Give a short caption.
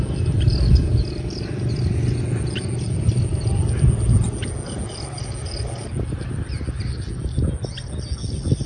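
A large flock of white domestic ducks quacking together in a dense, continuous din.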